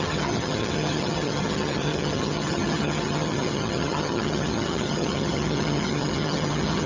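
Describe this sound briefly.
Backhoe loader's diesel engine running steadily.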